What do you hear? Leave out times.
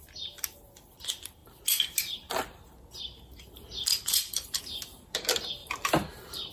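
Socket ratchet working on the AC compressor mounting bolts.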